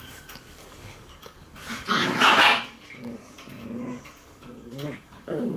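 Shiba Inu puppies play-fighting, growling and barking: one loud growling bark about two seconds in, then shorter growls near the end. It sounds like a fight but is only rough play.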